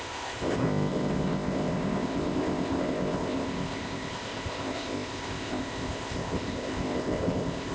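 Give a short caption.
Strong storm wind buffeting the microphone, with rain.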